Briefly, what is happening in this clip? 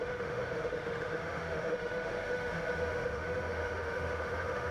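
Blade 350 QX quadcopter's electric motors and propellers whining as heard from its onboard GoPro, over a heavy wind rumble; the pitch wavers up and down as the throttle changes.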